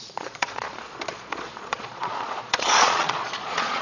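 Hockey skate blades scraping across the ice while the stick blade clicks against the puck as it is carried. The scraping is loudest about three seconds in.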